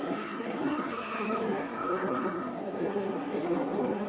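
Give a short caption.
Jet airliner engines running on the ground, a Ryanair Boeing 737 for most of it: a steady rumble with a high whine that wavers and comes and goes.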